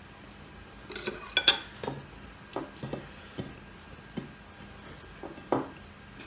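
Metal cutlery clinking against ceramic plates as it is set down, a quick cluster of sharp clinks about a second in. Softer scattered clicks and taps follow.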